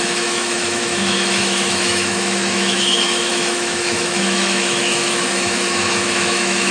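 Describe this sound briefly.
CNC milling machine running steadily: a constant motor whine over an even hiss.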